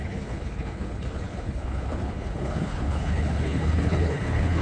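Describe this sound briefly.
Bombardier MultiLevel commuter train pulling out of the station, its double-deck coaches rolling past on the rails with a low drone and a rumble that grows louder as it gathers speed.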